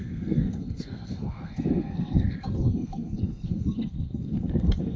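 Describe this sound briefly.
Cows grazing right by the microphone: grass being torn and chewed in a steady run of crunching and ripping.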